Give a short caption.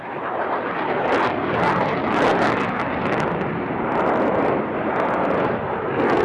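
Lockheed Martin F-22 Raptor's twin Pratt & Whitney F119 turbofans at high power.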